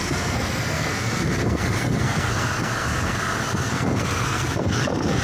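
Wind buffeting a phone microphone over the steady rumble of a moving vehicle.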